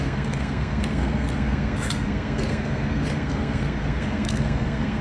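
Hot Cheetos being chewed close to the microphone: short crunchy clicks, about two a second, over a steady low hum.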